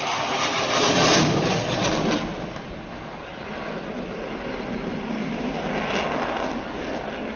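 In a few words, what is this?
jet aircraft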